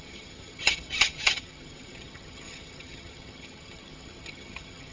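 Three sharp clicks in quick succession, about a third of a second apart, roughly a second in, over faint background noise.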